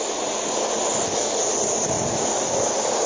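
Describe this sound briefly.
High-pressure water jet from a sewer jetting machine hissing as it blasts and sprays onto gravel ground.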